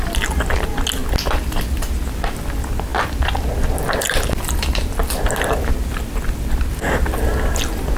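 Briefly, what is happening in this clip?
Close-miked chewing of a full mouthful of rice and chicken, with many short wet mouth clicks scattered throughout. A steady low hum runs underneath.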